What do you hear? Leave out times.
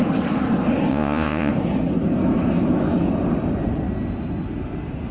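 MiG-15 jet fighter flying overhead.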